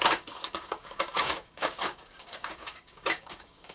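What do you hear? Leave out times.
Cardboard hobby boxes being opened by hand and the trading-card packs pulled out and stacked. It is a steady stream of irregular cardboard rustles, taps and clicks, with a few sharper knocks where packs and boxes meet the table.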